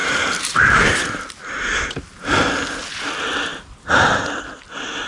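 A man breathing hard, in and out about once a second, with the loudest gasp about a second in: heavy breathing from exhaustion.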